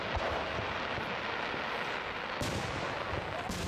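Aerial fireworks shells bursting: three sharp booms, one just after the start, one past halfway and one near the end, over a steady rush of noise from the display.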